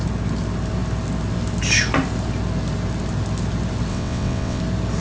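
Pancake batter sizzling in a hot nonstick frying pan, a steady low sizzle with a hum under it. There is a brief scrape about two seconds in and a sharp knock just before the end.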